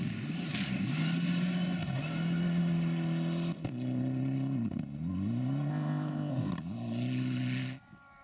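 Mitsubishi Lancer Evolution rally car's turbocharged engine at high revs on loose gravel, its pitch climbing and dropping with gear changes and dipping in deep swoops as the driver lifts off and gets back on the throttle, with a gravel hiss underneath. The sound drops away suddenly, then another rally car's engine swells up as it approaches near the end.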